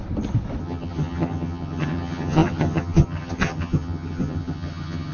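Wind on the microphone and a steady low rumble aboard a small boat, with a handful of sharp irregular knocks as the crab pot float and line are pulled in against the boat.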